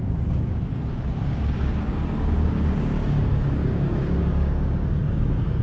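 Street traffic: a steady low engine rumble of motor vehicles.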